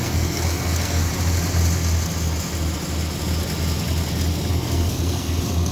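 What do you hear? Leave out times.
Farm tractor's diesel engine running steadily at a constant speed, with a low, even throb.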